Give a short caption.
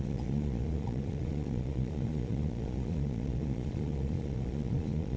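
Jet airliner cabin noise during the climb after takeoff: engines and rushing air make a steady, deep drone with a constant low hum underneath.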